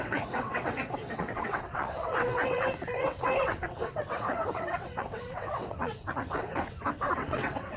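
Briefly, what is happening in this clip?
A mixed flock of desi chickens and ducks calling over one another without a break: a steady stream of hens' clucks with duck quacks among them.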